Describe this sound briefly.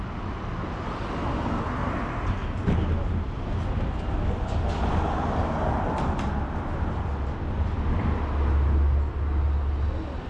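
Ride-along sound from a GoPro on a moving bicycle: wind rumbling on the microphone in gusts over steady rolling noise, with urban traffic passing now and then.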